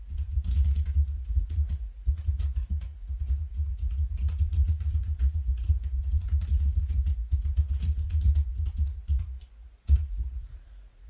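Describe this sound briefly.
Typing on a computer keyboard: a fast, uneven run of key clicks with dull thumps.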